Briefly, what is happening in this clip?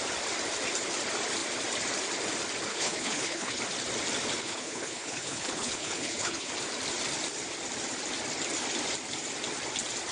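Heavy tropical downpour with strong wind.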